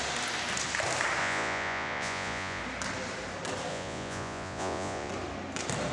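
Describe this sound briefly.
Basketball game sounds in a gymnasium: a basketball bouncing and thudding on the court amid indistinct voices of players and spectators, with scattered short knocks throughout.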